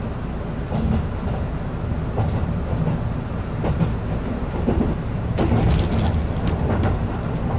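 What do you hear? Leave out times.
Keihan limited express train running, heard from inside the car: a steady rumble of wheels on rail with occasional short clicks.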